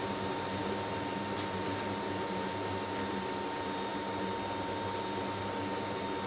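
Steady whine and hum of the MC-130J's turbine engines running on the ground, with two thin high tones held over a low hum. About a second before the end the whine cuts out and a louder, rougher low rumble takes over.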